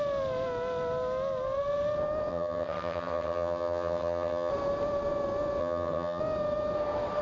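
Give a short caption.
Motors and propellers of a 285 mm FPV quadcopter, heard from its onboard camera, giving a steady whine over a hiss.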